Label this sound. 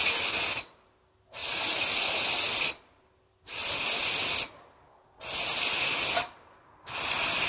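air hiss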